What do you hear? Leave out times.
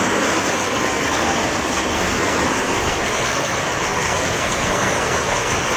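Heavy rain mixed with hail falling, a dense steady hiss of drops and hailstones striking the ground and nearby surfaces.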